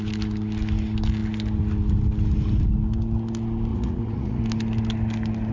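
Steady low motor hum with a faint rise in pitch about two and a half seconds in. Wind buffets the microphone with a deep rumble around one and a half to two and a half seconds in, over a few light clicks.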